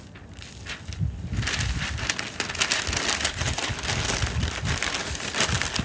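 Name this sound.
paper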